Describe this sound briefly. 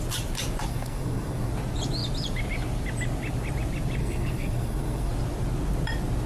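Wire whisk clicking and scraping against a glass mixing bowl as batter is stirred, with faint bird chirps in the background.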